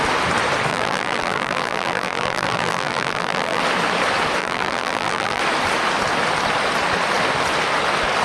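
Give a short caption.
Large concert audience applauding, a steady, unbroken ovation.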